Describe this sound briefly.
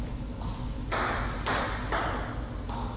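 Table tennis ball clicking as it bounces on the table and is struck with paddles.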